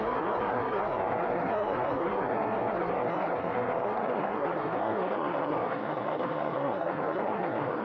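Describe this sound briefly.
Ultralight aircraft's small engine running at low power.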